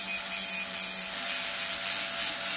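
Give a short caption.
A rotary tool with a mounted grinding stone runs steadily against the wavy steel blade of a kris, its whine stepping to a new pitch a few times.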